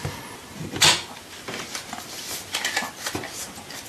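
Hands working the cylinder parts of an Action Army Striker airsoft rifle. There is one sharp metallic-plastic click about a second in, with small clicks and rubbing of the parts before and after.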